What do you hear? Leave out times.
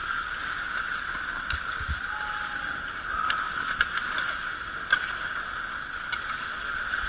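Ice hockey play on the rink: a steady hiss of skates on the ice, broken by a few scattered sharp clacks of sticks and puck.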